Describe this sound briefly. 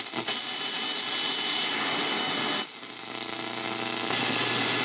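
Sanyo Campanetta seven-band radio's speaker hissing with loud shortwave static, with a low hum under it, as the dial is tuned around 10 MHz. A few clicks come first.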